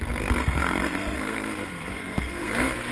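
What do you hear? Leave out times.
Dirt bike engine running hard over rough desert ground, its pitch rising and falling as the throttle is worked.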